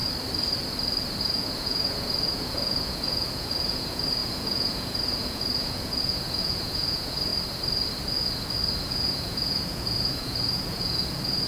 Soundscapes > Nature
Evening countryside atmosphere with crickets. Field recording on the island of Ikaria, Greece.